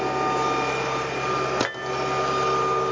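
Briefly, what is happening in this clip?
A Kubota tractor engine runs steadily and drives the hydraulics of a three-point log splitter with a steady whine, while big logs are forced onto the wedge, the wood cracking and splintering apart. The steady running breaks off abruptly a few times.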